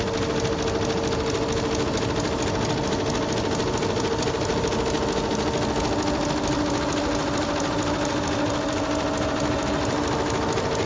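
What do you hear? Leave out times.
Multi-head Yuemei computerized embroidery machine with sequin attachments running, its needles stitching at speed in a fast, even clatter over a steady motor hum.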